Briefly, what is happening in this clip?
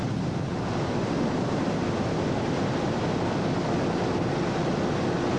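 Ski boat running steadily at towing speed: engine noise mixed with rushing water and wind buffeting the microphone.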